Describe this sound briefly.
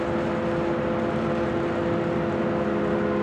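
Car ferry's engines and machinery running with a steady hum and a few fixed tones, heard in several cuts.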